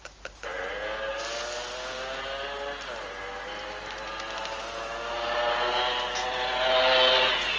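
Man's laughter dying away, then a motorcycle engine running and approaching, its note dipping briefly in pitch partway through and growing louder toward the end as it nears.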